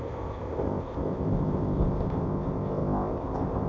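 Wind buffeting an action camera's microphone: a steady low rumbling rush.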